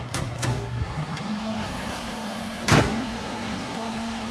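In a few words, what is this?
garbage truck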